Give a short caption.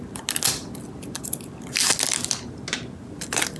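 A Feather razor blade being taken from its dispenser box and unwrapped from its paper wrapper by hand: crisp paper rustling and tearing in short spells, with small clicks and taps scattered between them.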